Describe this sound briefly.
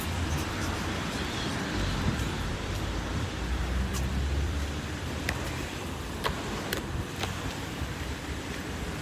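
Steady street traffic noise with a low rumble.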